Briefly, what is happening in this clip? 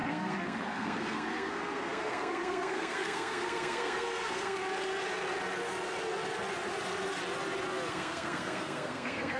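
Several Mod Lite dirt-track race cars running together around the oval. Their engines overlap, each one's pitch slowly rising and falling as they circle.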